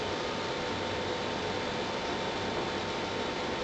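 Steady hiss with a faint steady hum tone, unchanging throughout: the background noise of the recording, with no distinct event.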